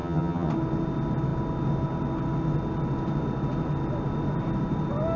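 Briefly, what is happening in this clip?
Steady cabin noise of an Airbus A320 taxiing: a low engine hum with a few steady whining tones.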